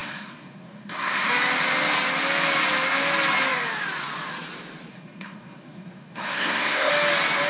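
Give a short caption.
Handheld electric fabric cutter's motor running in four long bursts as it cuts through stretch lycra, each run spinning up to a steady whine and winding down, with short pauses between.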